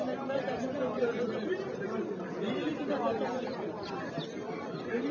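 Background chatter of several people talking at once at a busy market, with no single voice close by.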